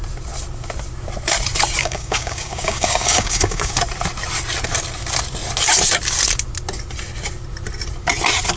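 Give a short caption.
Panini Contenders football card blaster box being opened by hand: its wrapping and cardboard tearing and crinkling in scattered short bursts, with sharp clicks and taps.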